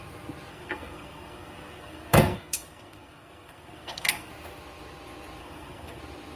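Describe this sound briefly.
Vegetables steaming and sizzling softly in a wok under a glass lid.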